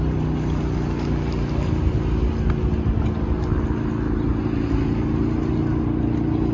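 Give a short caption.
A motor engine running steadily: a continuous low drone with a steady hum that does not rise or fall.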